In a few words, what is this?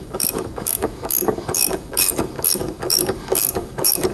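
ratchet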